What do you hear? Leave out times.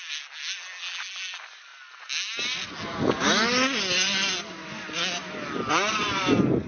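65cc two-stroke motocross bikes revving hard, the engine pitch rising and falling with each throttle change.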